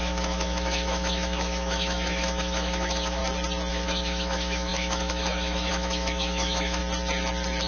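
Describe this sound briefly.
Steady electrical mains hum and buzz with a layer of hiss, holding unchanged throughout.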